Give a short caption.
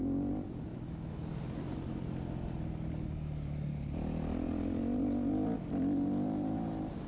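Yamaha YZ motocross bike ridden hard around a dirt track, its engine revving up and down through the gears and corners, with a few brief throttle cuts.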